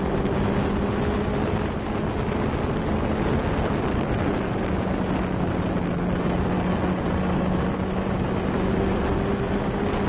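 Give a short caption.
Onboard sound of an F1600 formula car's 1.6-litre four-cylinder engine running at steady high revs, with wind noise over the microphone.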